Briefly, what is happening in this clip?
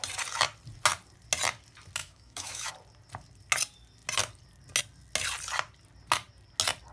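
A pot of afritada simmering faintly under its lid.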